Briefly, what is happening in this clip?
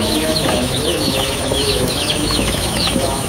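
A brood of domestic ducklings peeping softly and continuously, many short high calls overlapping, while they feed.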